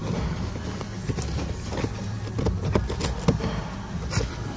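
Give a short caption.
Scattered light plastic clicks and knocks as hands handle the cabin-filter cover on the plastic heater/air-conditioning housing, over a steady low hum.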